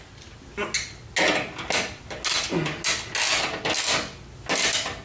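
Ratchet wrench clicking in repeated short strokes, about two a second from about a second in, as a 7/16 bolt is run down on a metal motorcycle backrest mounting bracket.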